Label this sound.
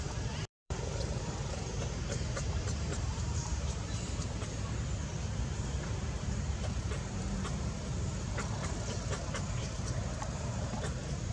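ambient noise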